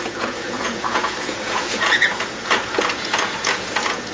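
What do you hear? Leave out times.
Cockatiel's claws ticking in quick, irregular taps as it walks across a hard vinyl floor.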